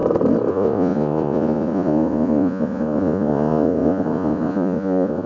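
Dirt bike engines revving on a trail ride, the nearest being the camera rider's KTM. The engine pitch sags and climbs back up about halfway through, and swings again about three and a half seconds in.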